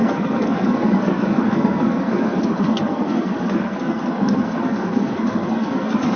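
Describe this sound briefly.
Steady road and engine rumble of a moving car, heard from inside while driving on a wet, slushy road, with a few faint clicks.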